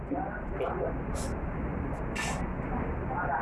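Restaurant dining-hall ambience: a steady background hum with faint voices, and a few sharp clicks, the loudest about two seconds in.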